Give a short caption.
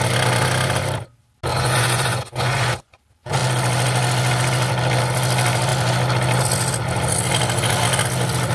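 Scroll saw running, its reciprocating blade cutting a fretwork pattern in thin wood: a steady hum with a rasp of cutting, which drops out abruptly for a moment several times.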